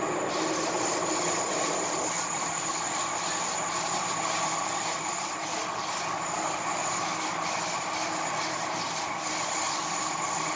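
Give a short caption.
MTR M-Train electric multiple unit running, heard from inside a passenger car by the doors.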